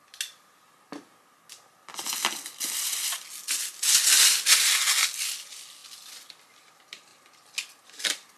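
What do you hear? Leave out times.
Packaging being handled and unwrapped by hand: crinkling, rustling and tearing in several spells.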